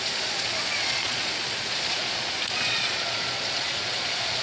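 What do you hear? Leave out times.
Steady splashing hiss of a fountain jet falling back into its basin.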